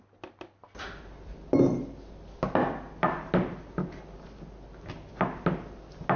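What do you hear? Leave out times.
Kitchen utensils knocking and clinking on a worktop as a stainless steel mixing bowl, a dough scraper and a rolling pin are handled and set down: a quick run of about nine sharp knocks.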